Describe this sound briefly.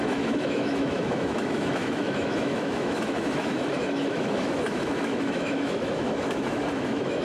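Freight train of tank cars rolling past close by.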